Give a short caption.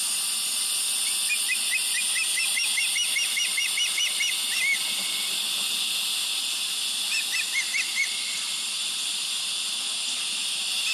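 Juvenile osprey giving territorial calls.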